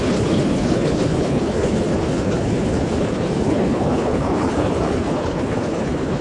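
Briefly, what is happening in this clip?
Ocean surf.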